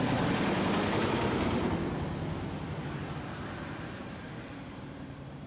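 A motor vehicle passing close by: engine and road noise, loudest at the start and fading away gradually over several seconds.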